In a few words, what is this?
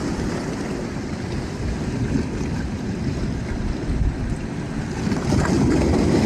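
waves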